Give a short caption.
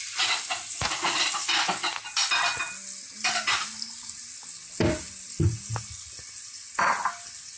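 Kitchen faucet running a thin stream of water into a stainless steel sink, a steady hiss and splash. Over it come bursts of clattering and a few knocks against the sink.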